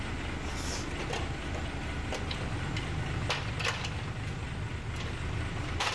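A steady low mechanical rumble, with a handful of sharp clicks and knocks scattered through it.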